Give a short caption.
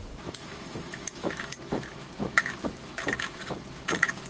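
Metal kitchen tongs clicking and clinking against an air fryer's wire grill rack and basket as cooked chicken pieces are picked up, many light metallic clicks at an uneven pace.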